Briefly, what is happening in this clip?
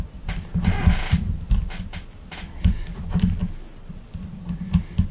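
Hands handling a carbon-fibre racing quadcopter frame and its small parts: irregular light clicks and knocks.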